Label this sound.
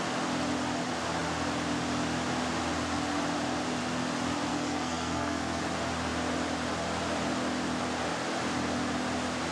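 fan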